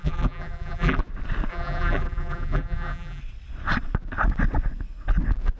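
Wind buffeting an action camera's microphone and skis scraping over snow, broken by many sharp knocks and bumps on the mic. It quietens near the end.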